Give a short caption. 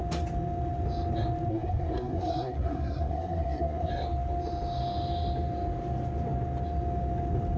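Locomotive running light, heard inside its cab: a steady low rumble from the wheels on the track under a constant whine.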